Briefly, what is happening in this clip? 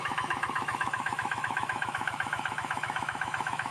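Two-wheel hand tractor's single-cylinder diesel engine idling steadily, a rapid, even putter.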